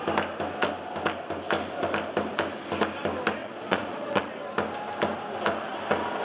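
Spectators in a small ice hockey arena banging out a steady rhythm, sharp knocks about two and a half times a second that carry on through the play.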